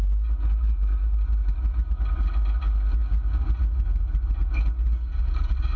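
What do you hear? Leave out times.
Off-road 4x4's engine running at low revs as the rig crawls a rough trail, heard from a camera mounted on its hood: a steady deep rumble with no change in pace.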